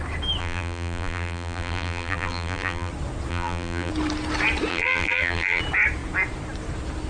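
Flock of white domestic geese calling: a few scattered short calls, then a run of five or six loud honks in quick succession about four and a half seconds in.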